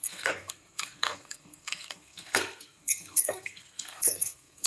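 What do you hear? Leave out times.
A metal spatula scraping and clinking against a metal kadhai while stirring grated carrots in milk.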